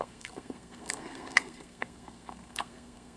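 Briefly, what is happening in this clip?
Mouth sounds of someone eating creamy vegan carbonara noodles: wet chewing with many small, sharp smacks and clicks.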